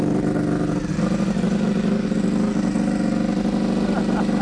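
Ducati Panigale V4 R superbike in CIV race trim, its V4 engine idling loudly and steadily after being started.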